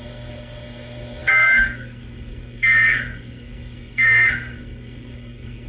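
A NOAA weather radio's speaker sounds the three short, buzzy EAS end-of-message data bursts, about 1.3 seconds apart, marking the end of the alert broadcast.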